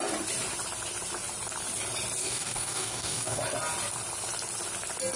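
Mathri dough discs deep-frying in hot oil on a low flame: a steady, even bubbling sizzle of the oil. A sharp click comes just after the start, and a louder one near the end.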